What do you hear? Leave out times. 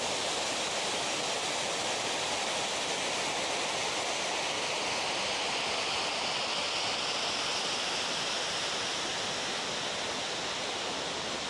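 Steady rushing of a waterfall and fast mountain stream, an even roar of falling water.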